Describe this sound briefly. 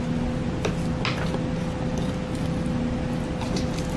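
Sulcata tortoise biting and chewing chopped vegetables.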